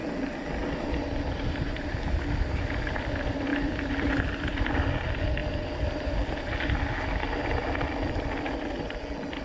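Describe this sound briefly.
Mountain bike rolling fast down a gravel dirt road: a steady rush of tyre noise with the bike rattling over the stones, and a gusting low rumble of wind on the handlebar-mounted camera.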